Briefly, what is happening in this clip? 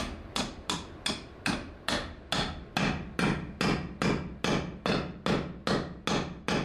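Claw hammer driving nails into a wooden framing batten.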